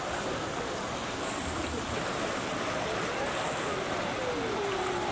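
Pool water churning and sloshing steadily as a young elephant bull swims underwater, stirring the surface into foam.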